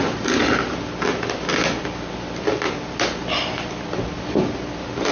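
Small metal measuring cup scooping and packing light brown sugar in a plastic canister: a string of short, faint scrapes and clicks at an uneven pace.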